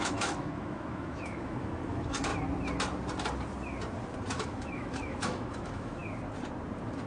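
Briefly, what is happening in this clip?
Stainless-steel stall fittings and metal trays clinking and knocking as they are handled and wiped, scattered sharp knocks over a steady rushing noise. Short high chirps repeat through most of it.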